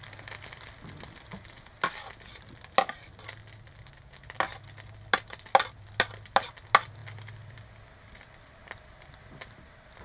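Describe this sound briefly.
Food frying in a metal pan with a steady, faint crackle.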